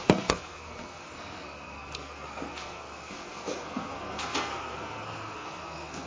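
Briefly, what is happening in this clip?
Irregular knocks, clunks and rattles of hands and parts working inside the stripped door of a 2008 Ford F250 while its window channel is refitted. A faint steady high tone runs underneath.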